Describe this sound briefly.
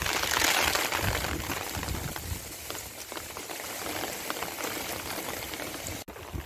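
Monsoon rain falling on pavement and a wet street, a dense steady hiss that swells and eases in waves as the rain picks up. Gusting wind buffets the microphone with a low rumble.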